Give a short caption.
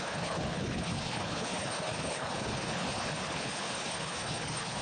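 Jet engines of a taxiing Airbus A321 running steadily.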